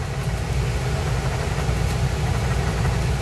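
A coin scraping the coating off a paper scratch-off lottery ticket, a steady rough scratching over a constant low hum.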